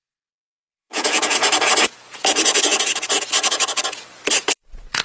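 A pen scribbling on paper in quick scratchy strokes: a second of scribbling, a short pause, a longer stretch of about two seconds, then a few short strokes near the end.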